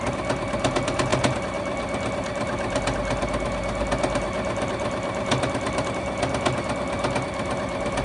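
Juki HZL-F600 domestic sewing machine running at a steady speed, its needle stitching rapidly and evenly through the layers of a quilt during free-motion quilting.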